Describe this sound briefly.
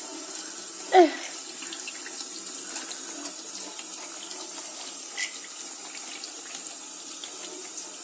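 Kitchen tap running steadily, the stream splashing over a hand and a bathing conure into a stainless steel sink.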